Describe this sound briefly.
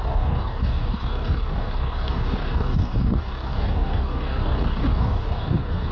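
Nuclear icebreaker Taymyr pushing through sea ice: a steady low rumble with irregular low thumps and a faint machinery hum.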